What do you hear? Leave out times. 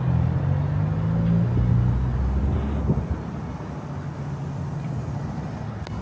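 City street traffic: a steady hum of passing road vehicles.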